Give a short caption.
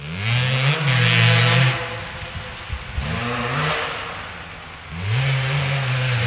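Enduro motorcycle engines revving hard, the pitch climbing and dropping again and again with throttle and gear changes.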